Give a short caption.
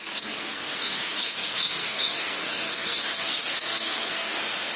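A small songbird singing quick runs of high, falling notes, about four short phrases with brief pauses between them.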